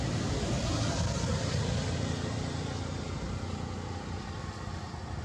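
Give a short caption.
Steady outdoor background noise.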